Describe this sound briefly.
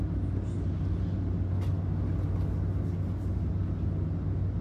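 Steady low hum from a motor or appliance running in the room.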